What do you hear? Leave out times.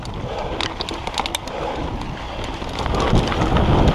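Mountain bike rolling down a dirt singletrack: tyres crunching over dirt and stones, with the frame and chain knocking and rattling over bumps, and wind buffeting the camera microphone.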